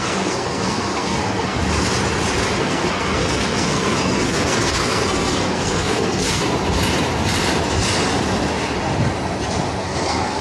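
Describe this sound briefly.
Freight train of tank cars rolling past with a steady rumble, steel wheels clicking over rail joints in bunches.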